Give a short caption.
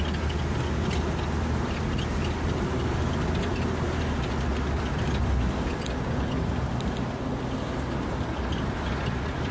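1977 Plymouth Fury's engine idling steadily while the car stands still, a low hum under general road and traffic noise, with a few short clicks and two brief louder swells.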